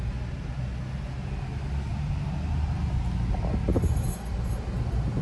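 Car engine and road noise heard from inside the cabin while driving: a steady low rumble that grows gradually louder.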